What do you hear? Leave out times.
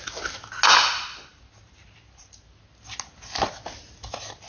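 Plastic parts of a Yamaha Mint scooter's rear tail-light and turn-signal housing scraping, creaking and clicking as they are worked loose by gloved hands.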